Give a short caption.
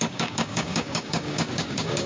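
A wooden mallet tapping a steel carving chisel into a wood panel, cutting chips away.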